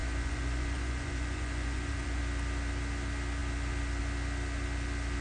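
Steady electrical hum with a layer of hiss, unchanging throughout: background noise of the recording setup.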